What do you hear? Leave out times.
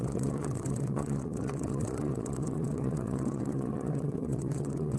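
Subaru rally car's flat-four engine pulling hard under load as the car speeds up on a gravel road, heard from inside the cabin, with a steady patter of gravel crackling against the underside.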